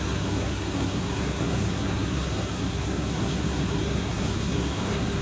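Farmall C tractor's four-cylinder engine idling steadily with an even, unchanging beat.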